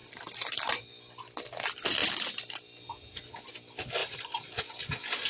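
Clear plastic bag crinkling and rustling on and off as it is handled.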